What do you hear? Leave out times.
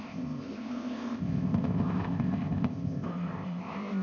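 Small hatchback competition car engines revving hard and lifting off again and again through a slalom course.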